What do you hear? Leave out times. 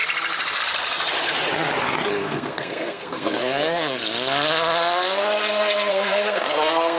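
Rally cars passing one after another, engines revving high and falling away as they lift and shift, in three loud passes.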